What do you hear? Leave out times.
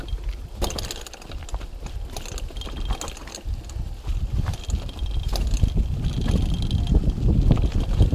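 Mountain bike running fast down a dirt trail.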